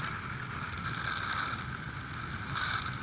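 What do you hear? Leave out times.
Ski-Doo Mach Z 1000 SDI two-stroke snowmobile running through deep powder snow, with wind rushing over the microphone.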